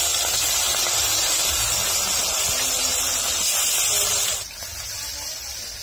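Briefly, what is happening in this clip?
Rohu fish pieces frying in hot mustard oil in a kadhai, a loud steady sizzle.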